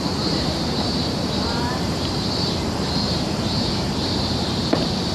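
Steady chorus of insects, a high-pitched pulsing hiss over a faint outdoor background, with one sharp knock about five seconds in.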